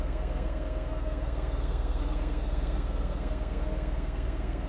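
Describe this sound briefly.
John Deere tractor's diesel engine running steadily at low revs as the tractor creeps forward carrying a band saw on its loader's pallet fork, with a steady higher tone over the engine that comes and goes.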